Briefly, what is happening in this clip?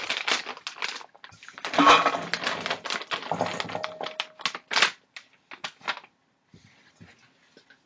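A plastic bag of Brussels sprouts crinkling and being torn open.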